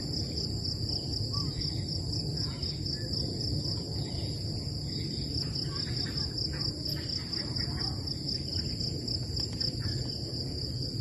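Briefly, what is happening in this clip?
A chorus of crickets chirping in a continuous, finely pulsing high trill, over a low, steady background noise.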